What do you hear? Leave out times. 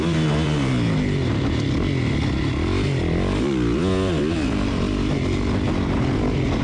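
A 450cc four-stroke motocross bike's engine, heard up close from the onboard camera, revving hard and backing off again and again as it is ridden around the track.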